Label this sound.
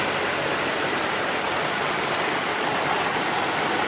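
car engine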